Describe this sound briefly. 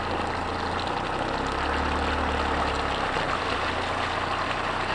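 Mitsubishi Pajero's 3.2 diesel engine running at low speed off-road, heard from a camera mounted beside the front wheel, with the tyre crunching over gravel and small stones ticking, plus wind noise.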